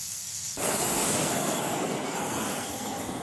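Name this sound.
camp stove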